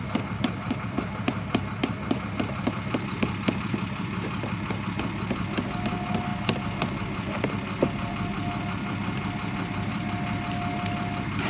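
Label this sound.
mallet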